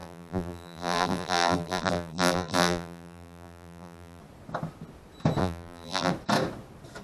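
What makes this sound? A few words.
cordless drill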